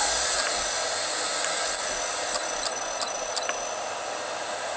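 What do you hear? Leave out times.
AC motor driven by a VFD inverter.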